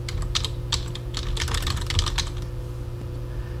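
Typing on a computer keyboard: a quick run of key clicks over the first two and a half seconds, then stopping, over a steady low hum.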